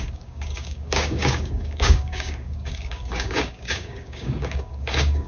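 Kitchen knife being forced down through a whole head of green cabbage, the leaves crunching and cracking in irregular strokes, about two a second. The blade is struggling, which she puts down to not having a real knife.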